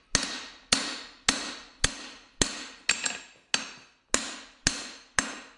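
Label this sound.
blacksmith hammer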